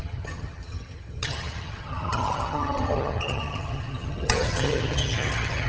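Badminton rally on a wooden gym court: two sharp racket strikes on the shuttlecock about three seconds apart, with thudding footsteps on the floor.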